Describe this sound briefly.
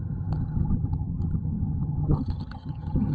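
Suction gold dredge running, heard underwater: a muffled, steady low rumble from its engine and pump, with occasional sharp knocks of rocks and gravel on the river bed.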